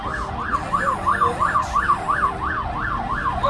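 Fast yelp siren, its pitch sweeping up and down about three times a second without a break.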